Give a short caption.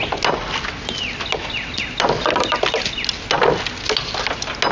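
A Brightleaf chopper knife chopping through thin, dry hardwood sticks on a wooden block.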